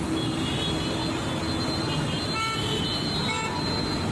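Steady road traffic noise, with two short vehicle horn toots about two and a half and three and a half seconds in.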